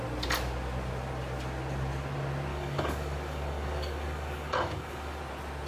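Three sharp metallic clicks and clinks, the loudest about four and a half seconds in, as a metal fender mounting plate and its bolts are handled and fitted by hand. A steady low hum runs underneath.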